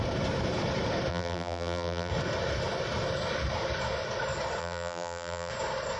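Diesel locomotive engine running with a steady drone over a low rumble, slowly fading.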